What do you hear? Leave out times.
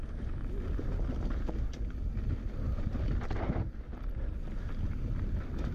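Mountain bike descending a dirt singletrack at speed: wind buffeting the action camera's microphone over the rumble of tyres on dirt and rocks, with frequent knocks and rattles from the bike over bumps.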